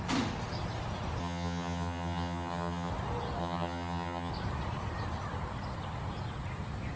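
Open-air ambience of small birds chirping here and there over a low, steady rumble, with one sharp knock less than half a second in.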